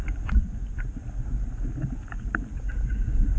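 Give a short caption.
Muffled rush and slosh of river water heard through a submerged action camera, low and fluctuating.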